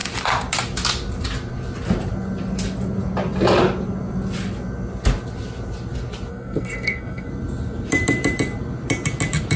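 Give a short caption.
Irregular clicks, knocks and rustling from things being handled indoors.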